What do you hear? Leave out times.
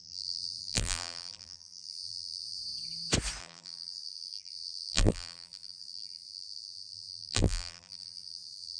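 About a dozen .22 rimfire rifle shots, heard from beside the target downrange. There is a single crack.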